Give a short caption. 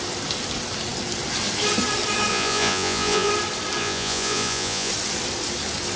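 Dal and chicken sizzling gently in a ceramic-coated pan on a gas burner.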